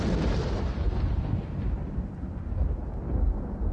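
A deep boom that dies away in a long, rumbling decay, the low rumble lasting longest.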